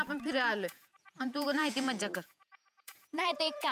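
A high-pitched voice speaking in three short phrases of about a second each, with brief pauses between them.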